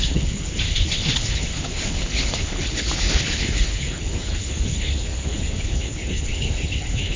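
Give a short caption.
Steady high-pitched insect drone, with short pulsed chirping trills now and then, over a low rumble.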